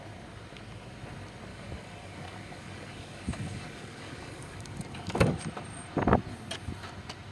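Steady outdoor background noise with camera handling, then two loud thuds about a second apart: a car door being opened and pulled shut.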